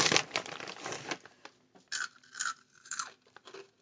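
Crunching and crinkling from a bag of Takis rolled tortilla chips being handled and eaten close to the microphone, in irregular crackly bursts that are densest in the first second and a half, then come more sparsely.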